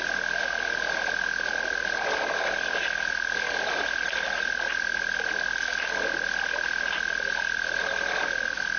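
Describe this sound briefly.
A steady, unbroken chorus of frogs calling at a waterhole.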